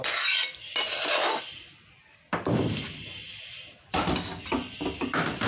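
A metal spoon scraping and clinking against a stainless steel bowl and pan as curry is served, in four or five separate bursts of clatter.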